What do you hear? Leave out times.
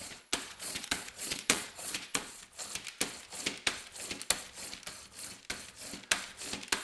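Small brayer roller rolled back and forth over a clear plastic sheet pressed onto transfer paper, with dense, irregular crackling and clicking from the roller and the flexing sheet. It presses the paper down into wet acrylic gel medium to push out air pockets.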